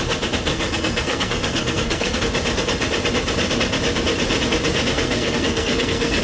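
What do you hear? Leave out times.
Steam locomotive working steadily, a rapid unbroken run of exhaust beats that grows gradually louder as it approaches.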